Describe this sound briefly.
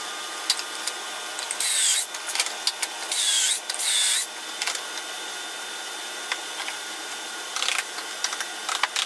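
Cordless drill boring pocket holes in a pine board held in a Kreg pocket-hole jig.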